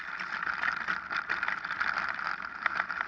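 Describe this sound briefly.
Mountain bike running fast down a dirt forest trail: a steady noise of tyres on the ground.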